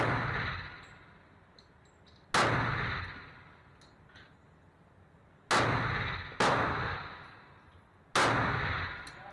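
Five shots from a semi-automatic pistol fired one at a time, unevenly spaced, with two close together past the middle. Each crack rings on in the echo of the enclosed indoor range.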